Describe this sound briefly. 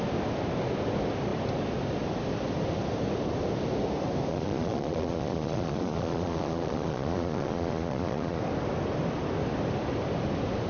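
Ocean surf breaking on a sandy beach: a steady, unbroken wash of waves with no single breaker standing out.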